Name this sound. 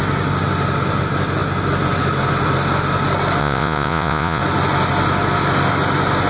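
SUV engine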